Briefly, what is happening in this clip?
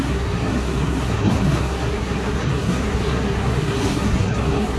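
Diesel multiple unit heard from inside the passenger coach while under way: a steady low rumble of engine and running gear, with a few sharp clicks. A steady hum sounds through the first two-thirds.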